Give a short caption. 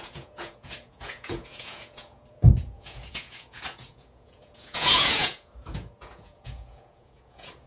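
Clear plastic bag crinkling and rustling as it is handled with a sheet of foam core board, in a run of short crackles.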